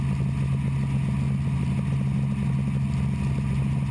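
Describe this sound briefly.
Helicopter engine and main rotor running steadily in flight, heard from inside the cabin: a loud, unchanging low drone.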